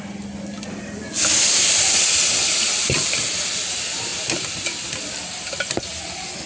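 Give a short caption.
Boiled chicken and its cooking water poured into a hot pan of ghee-fried masala.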